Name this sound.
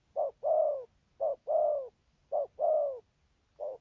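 dove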